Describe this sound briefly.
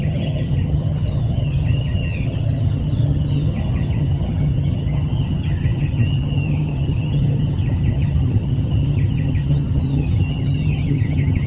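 Steady high insect drone.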